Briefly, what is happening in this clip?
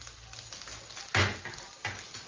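Rice vermicelli sizzling in butter in a frying pan over a low flame.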